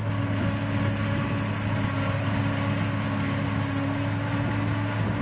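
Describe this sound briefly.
John Deere 8800i self-propelled forage harvester chopping grass for silage, running steadily under load with a deep hum and a set of higher steady whining tones.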